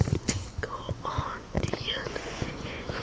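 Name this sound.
whisper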